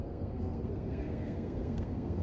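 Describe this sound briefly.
Steady low rumble of a coach bus's engine and tyres on the road, heard from inside the passenger cabin.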